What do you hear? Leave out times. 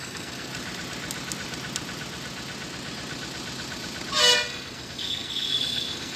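Vehicle engine idling steadily.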